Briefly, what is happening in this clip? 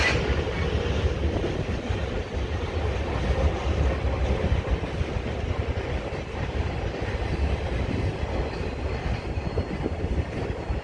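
Freight train cars rolling past: a steady rumble with wheels clacking over rail joints.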